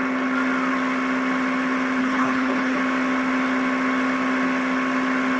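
Steady electrical hum with a constant low tone and a few fainter tones above it, over an even hiss: the background noise of a home voice recording, with no speech.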